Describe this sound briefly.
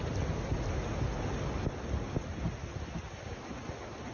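Heavy rain pouring steadily in a thunderstorm.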